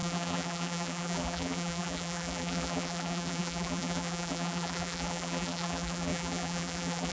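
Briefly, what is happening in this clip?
Westland Sea King helicopter's twin turboshaft engines and main rotor running at close range, a steady loud rush with a thin high whine.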